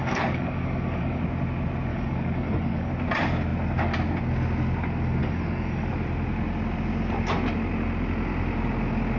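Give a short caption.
JCB backhoe loader's diesel engine running steadily at a working speed of about 1400 rpm while the backhoe digs.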